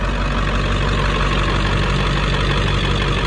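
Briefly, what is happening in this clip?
International 3800 school bus diesel engine idling steadily with a light diesel clatter, heard from the open engine bay.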